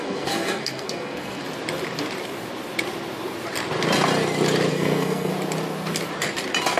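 Spray-paint artist at work: aerosol spray cans hissing and clinking against each other and against metal tools, in a series of short sharp clicks. A low steady hum swells up about halfway through and fades near the end.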